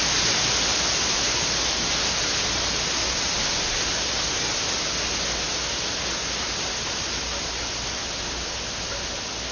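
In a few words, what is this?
background noise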